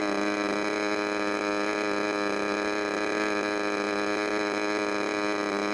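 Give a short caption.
Small model-aircraft glow-fuel engine running steadily and loudly.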